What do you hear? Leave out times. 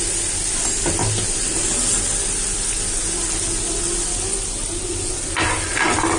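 Hot oil sizzling steadily in a kadhai after a batch of pakoras has been deep-fried, as the pakoras are lifted out with a perforated steel skimmer.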